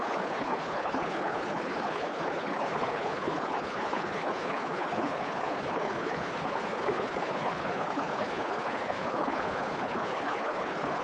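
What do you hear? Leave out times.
Shallow river water running over stones in a riffle close by: a steady, even rush of flowing water.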